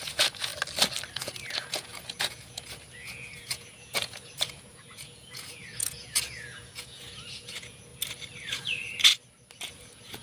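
Scattered clicks and crunches of soil and crushed eggshells being stirred by hand in a pot, the loudest about nine seconds in. High chirps that slide in pitch come several times in the background.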